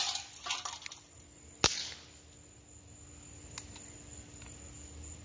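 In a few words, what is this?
BB gun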